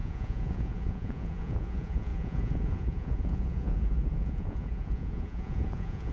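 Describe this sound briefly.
Steady wind rush over a road bike's onboard camera microphone, mixed with tyre noise on asphalt at race speed.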